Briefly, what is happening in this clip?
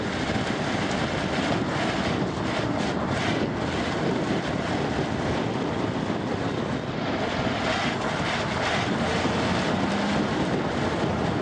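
A 1999 Acura RL driving on a neighborhood street.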